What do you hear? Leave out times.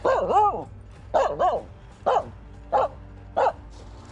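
Finnish Spitz barking.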